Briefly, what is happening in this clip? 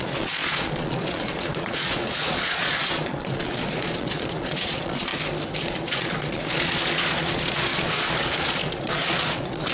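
Wax paper crinkling and rustling in the hands in irregular bursts as a sponge cake sheet is rolled up inside it and the paper is wrapped around the roll.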